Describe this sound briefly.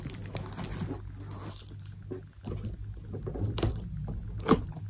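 Plastic wrap and packing tape being torn off a cardboard box by hand: irregular crinkling and tearing.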